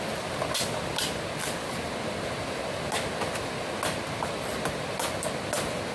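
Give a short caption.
Machete blade chopping into a wooden pole near its base: a run of sharp, irregular strikes.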